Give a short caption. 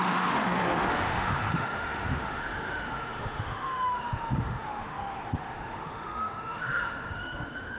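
Police sirens wailing, several slow falling sweeps overlapping.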